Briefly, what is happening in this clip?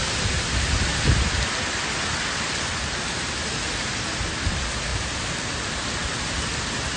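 Heavy rain pouring on trees and a tiled terrace: a dense, steady hiss.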